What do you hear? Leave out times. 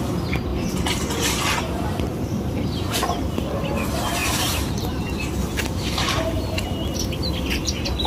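Birds chirping in short scattered calls over a low steady background rumble.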